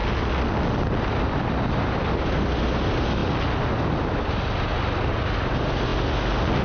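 Go-kart engine running, with wind buffeting the microphone, making a loud, steady noise.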